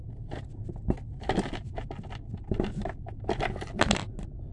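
Irregular clicks, knocks and scraping of hard plastic as the back door of a toy doll van is tugged and worked by hand; the door is stuck and won't open.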